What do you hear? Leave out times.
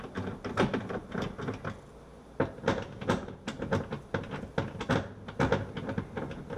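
Screwdriver working the screws that hold a dishwasher sump in the plastic tub floor.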